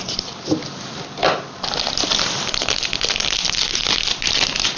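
A One Piece Paramount War booster pack's foil wrapper being torn open and crinkled. A few light clicks of handled cards come first, then a dense crackling run from about two seconds in until near the end.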